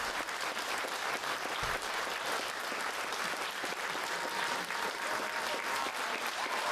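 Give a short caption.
Audience applauding, a dense steady clatter of many hands clapping.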